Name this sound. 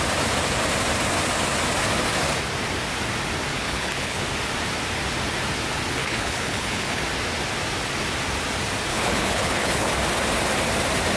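rushing noise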